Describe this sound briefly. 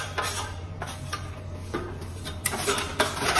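Steel plastering trowel scraping wet skim-coat compound off a metal hawk and spreading it on a wall, in a string of short irregular scrapes with light metal clicks.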